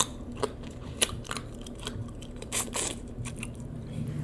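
Boiled crawfish being eaten close to the microphone: shells cracking and crunching, with chewing, in a series of scattered sharp clicks and a longer crackling noise about three seconds in.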